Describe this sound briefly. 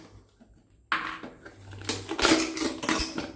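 Pliers snapping and crunching the thin wooden sticks of a bird trap, with the stick cage rattling as it is pulled apart.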